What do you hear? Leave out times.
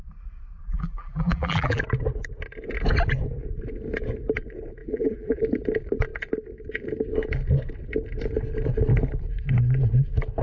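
Water sloshing and gurgling around a camera held at and below the surface of a river, heard muffled as if underwater, with many small scrapes and knocks.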